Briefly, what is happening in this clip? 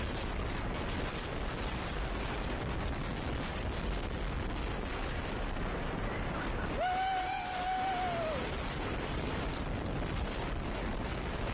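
Wooden-track roller coaster train running at speed: a continuous loud rumble and rattle of the wheels on the track, mixed with wind blasting over the microphone.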